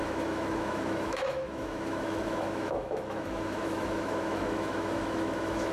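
Steady background hum with two short knocks about a second and a half apart, as the spoon and glass jar of pesto are put down.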